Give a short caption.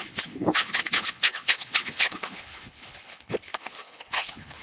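Metal ice chisel jabbing at the ice around a fishing hole: a quick run of sharp chipping knocks.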